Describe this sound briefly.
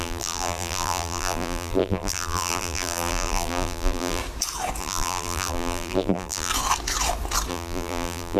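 Shaved ice being scooped with a metal spoon and bitten and chewed, with many crisp, icy crunches one after another.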